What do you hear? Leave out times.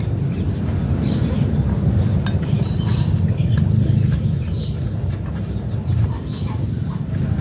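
A litter of puppies eating rice from a plate, with small scattered clicks and clinks of the plate and their eating over a low steady rumble.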